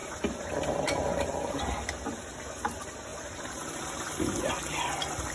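A green plastic hand-held lemon squeezer being loaded with a lime piece and pressed, giving a few light clicks, with a faint trickle of juice into the pan of curry.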